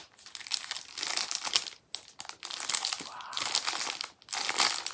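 Clear plastic wrapping on a brownie crinkling as it is handled and turned over in the hands, a dense crackle with short breaks about two and about four seconds in.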